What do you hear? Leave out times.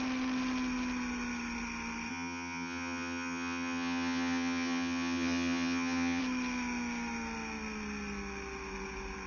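Sport motorcycle engine at high revs, heard from an on-board camera while lapping a race track.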